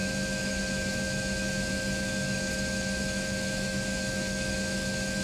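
Steady mechanical hum with several constant whining tones: the ambient noise of an Embraer 170 cockpit on ground power with the APU running. The tones hold steady throughout.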